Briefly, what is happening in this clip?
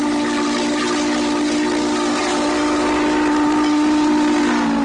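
Norfolk & Western Class J No. 611 steam locomotive approaching under power, its exhaust chuffing in a rapid, even beat that grows louder.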